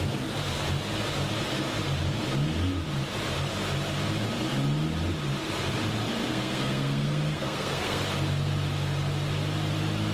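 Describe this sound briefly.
Turbocharged Citroën ZX engine running on a chassis dyno.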